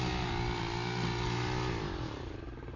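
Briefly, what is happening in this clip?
Exmark zero-turn mower engine running steadily as the mower drives across the lawn and up a ramp onto a trailer.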